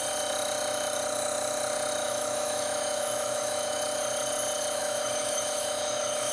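Variable-speed 8-inch bench grinder running at its lowest speed, grinding a steel drill shank held against its wheel: a steady whine with a grinding hiss.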